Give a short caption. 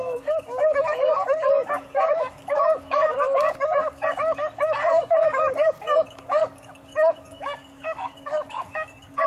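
A pack of beagles baying as they run a rabbit.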